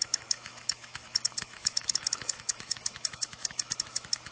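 Fingertips tapping rapidly on an iPod touch's touchscreen keyboard: quick, light, irregular clicks, several a second, as the keyboard keeps responding without freezing.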